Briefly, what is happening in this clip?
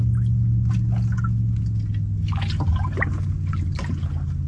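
Water pouring and splashing, with scattered small irregular splashes, over a steady low hum.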